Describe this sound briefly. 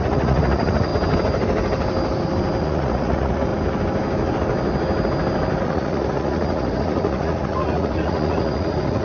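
Helicopter engine and rotor running loud and steady, heard from inside the cabin as it descends and sets down on a lawn.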